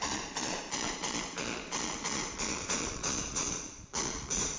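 Rhythmic hammering, about three blows a second, with a short pause near the end.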